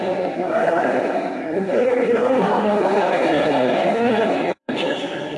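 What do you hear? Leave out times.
Badminton rally in a large echoing indoor hall: rackets striking the shuttlecock and players' footsteps on the court, under steady voices of players and onlookers.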